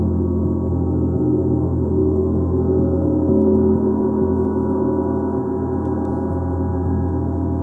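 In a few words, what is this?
gong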